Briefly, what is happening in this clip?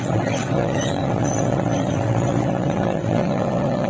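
Jeepney's diesel engine running steadily as it drives, heard from inside the jeepney, with occasional short clicks and rattles.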